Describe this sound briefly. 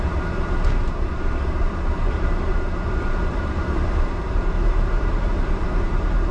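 Double-decker bus in motion, heard from inside on the upper deck: a steady low engine and road rumble with a faint steady whine above it.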